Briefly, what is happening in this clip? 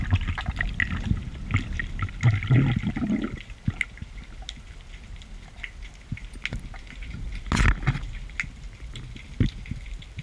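Underwater sound through a GoPro's waterproof housing: water rushing and bubbling with crackling clicks.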